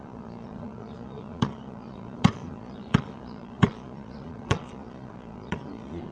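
A basketball being dribbled on a concrete court: seven bounces a little under a second apart, starting about one and a half seconds in.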